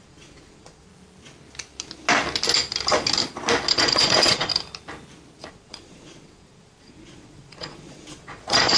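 Clicks and rattles of a miter saw's hold-down clamp being fitted by hand into a homemade extension bracket, plastic and metal parts knocking together. The handling comes in two bursts: a longer one about one and a half seconds in and a short one near the end.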